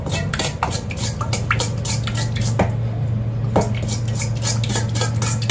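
A spoon stirring a wet oil-and-spice marinade in a stainless steel mixing bowl, with repeated clinks and scrapes of the spoon against the metal bowl.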